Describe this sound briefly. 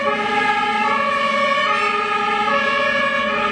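Two-tone sirens (Martinshorn) of German fire brigade vehicles, each switching back and forth between a high and a low note, with two horns sounding together out of step.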